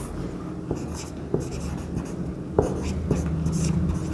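Marker pen writing on a whiteboard: a run of short, scratchy strokes, with a few sharp taps as the tip lands on the board.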